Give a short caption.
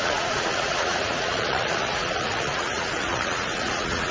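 Shallow mountain stream running over rocks.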